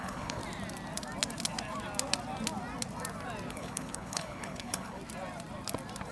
South Stoke, Oxfordshire, UK - South Stoke Bonfire
A large crowd are drawn to the bonfire constructed as part of 'South Stoke Fireworks Spectacular'. Recorded using the built-in microphones on a Tascam DR-05.
Reading, Oxfordshire, UK, 6 November 2015, ~20:00